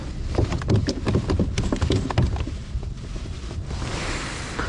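A quick run of hollow knocks and thumps against a plastic fishing kayak as a freshly caught bass flops and is handled, about a dozen in the first two and a half seconds, then a soft rustle near the end.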